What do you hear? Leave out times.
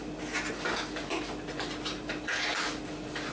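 Cardboard umbrella box handled on a hard tabletop: scattered light taps and knocks.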